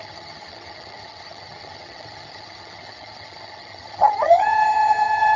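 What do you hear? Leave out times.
A dog howls.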